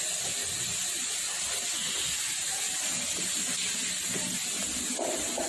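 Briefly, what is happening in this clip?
Hands rubbing shampoo into a wet cocker spaniel's coat over a steady watery hiss.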